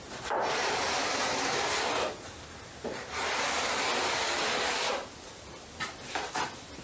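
Hand spreader scraping body filler across a steel truck hood in two long strokes of about two seconds each; the first stroke starts with a sharp knock as the spreader comes down. A few light taps follow near the end.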